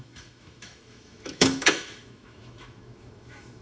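Jeep Wrangler YJ driver's door slammed shut, two sharp hits about a quarter second apart as it closes and the latch catches, about one and a half seconds in. The door has been bent to fit and is tight, so it has to be slammed to latch.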